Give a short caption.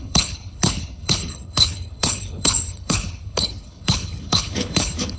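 A hammer driving a metal tent stake into the ground.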